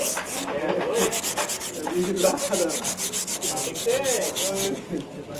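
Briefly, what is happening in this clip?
Bull rope being rubbed hard back and forth to rosin it sticky before a ride.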